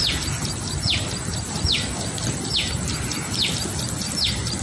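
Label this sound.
bird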